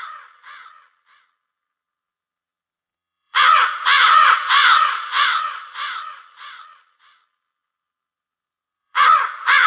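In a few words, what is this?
crow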